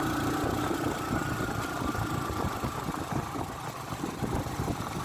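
Motorcycle engine running steadily with road noise, heard from the rider's own seat.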